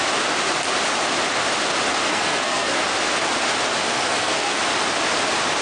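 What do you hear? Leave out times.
Steady rush of a river running over rapids.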